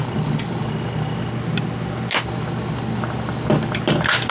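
Fingers handling a vintage plastic Tomy Karate Robot while pressing small rubber bumpers into its back: a sharp click about two seconds in, then a quick cluster of clicks and taps near the end, over a steady low hum.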